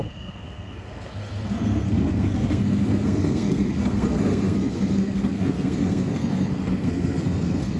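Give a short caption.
Taiwan Railway EMU900 electric commuter train running into the station and past close by, with a loud steady rumble of wheels on rail. Several faint whines fall in pitch as it slows to stop.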